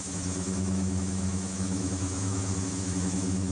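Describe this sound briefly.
Ultrasonic cleaning tank running with its water circulation: a steady electrical-mechanical hum with an even high hiss.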